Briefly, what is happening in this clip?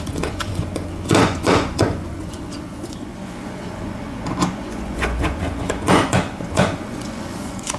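Small metal hand tools clicking and tapping against an iPod touch's metal frame and internal parts during reassembly: scattered light ticks.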